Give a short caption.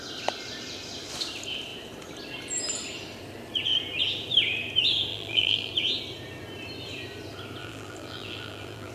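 Songbirds singing and chirping.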